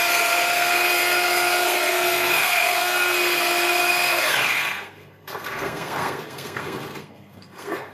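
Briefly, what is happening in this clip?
Handheld electric paddle mixer stirring plaster mortar in a bucket.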